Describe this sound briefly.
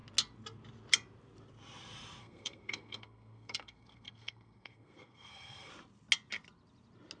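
Irregular sharp metal clicks and ticks from a screwdriver worked through the access hole of a rear brake rotor against the parking brake shoe adjuster wheel on a Land Rover LR3/LR4. Three breaths, close to the microphone, fall between the clicks.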